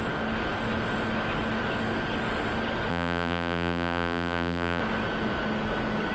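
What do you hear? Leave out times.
Electric motors and propellers of a Dynam Skybus (DC-3) RC model plane in flight, giving a steady drone with a higher whine above it. The sound is picked up on board, with heavy wind rush over the microphone.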